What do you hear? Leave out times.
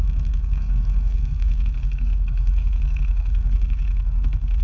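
Suzuki King Quad 750 ATV's single-cylinder engine running at a steady idle.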